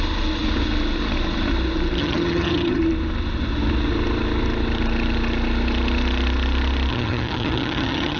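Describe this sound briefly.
BMW F 850 GS parallel-twin engine running under way, its pitch rising and falling with the throttle, over a steady low wind rumble on the microphone.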